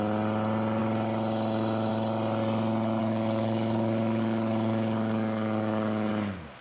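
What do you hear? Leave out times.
Land Rover Discovery TD5's five-cylinder turbodiesel revving hard and held at high revs under load in deep mud.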